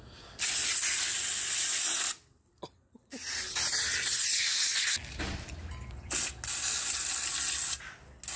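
AC evaporator flush gun spraying brake cleaner under air pressure against the inside of a transmission case, a loud hiss with splatter. One burst of under two seconds, a short pause, then a longer spray of about five seconds with a brief break near the end.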